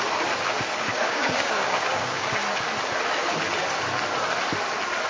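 Steady rush and lapping of pool water around a swimming polar bear, with a murmur of crowd voices behind it.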